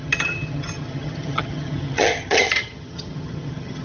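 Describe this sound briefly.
Steel hammer tapping on a connecting-rod cap of a Chevrolet 305 small-block V8 to knock the stuck cap loose.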